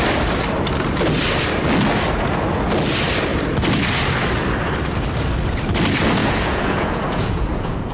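Battle sound: dense, continuous gunfire with booms mixed in.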